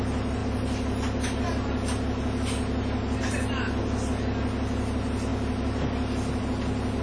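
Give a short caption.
Dennis Trident 2 double-decker bus's diesel engine idling steadily, heard from inside the saloon, with light rattles and clicks from the bodywork.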